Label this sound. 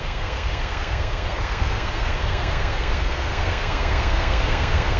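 noise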